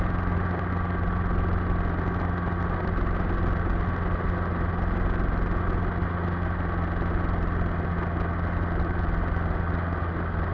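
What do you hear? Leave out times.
Yamaha Y15ZR's 150 cc single-cylinder four-stroke engine running at a steady cruising speed, its even drone mixed with a steady rush of riding noise.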